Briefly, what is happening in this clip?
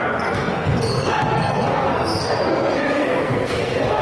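Futsal being played on a wooden court in a large echoing hall: the ball is kicked and bounces with repeated thuds, while players' shoes squeak briefly and often on the floor and players call out.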